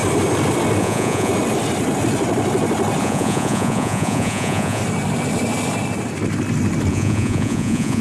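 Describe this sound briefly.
Mil Mi-2 helicopter flying low overhead, its twin turboshaft engines giving a steady high whine over the rotor noise.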